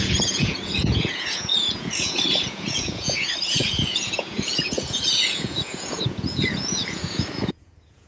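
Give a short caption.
Black-billed gull colony calling.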